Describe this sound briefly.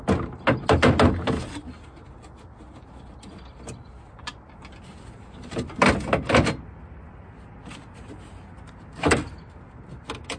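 Metal clanks and scrapes from inside the steel tailgate of a 1957 Plymouth Sport Suburban wagon as its window regulator mechanism is worked by hand.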